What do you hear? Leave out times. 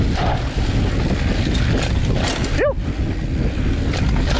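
Wind rushing over an action camera's microphone and knobby mountain-bike tyres rolling over loose, dusty dirt singletrack, a steady loud noise.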